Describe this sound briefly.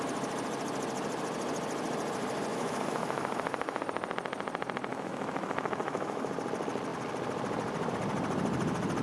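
Helicopter running steadily, heard from on board.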